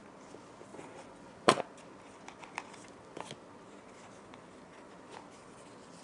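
Small black jewelry box being handled and opened: one sharp click about one and a half seconds in, then a few lighter clicks and taps as the lid and insert are worked.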